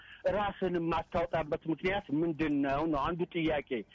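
Speech only: a man talking in Amharic, continuously.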